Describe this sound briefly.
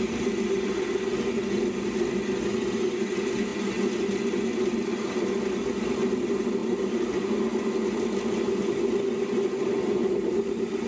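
Metal lathe running while a cutting tool turns a spinning metal workpiece, a steady loud machine sound.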